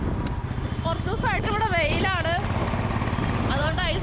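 Motorcycle engine running steadily at road speed, a constant low rumble. A person's voice talks over it between about one and two and a half seconds in.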